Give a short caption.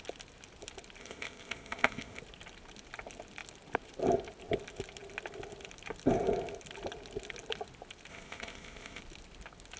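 Underwater sea ambience picked up by a submerged camera.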